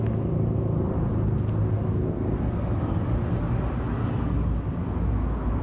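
Steady rumble of road traffic, with the engine hum of passing motor vehicles, and a few light clicks.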